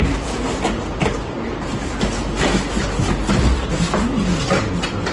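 Cardboard packaging being handled during unboxing: light rustling and scraping with a few soft knocks and ticks.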